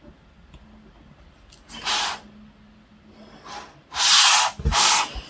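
A person's breath close to the microphone: three short hissy puffs of air, one about two seconds in and two back to back near the end.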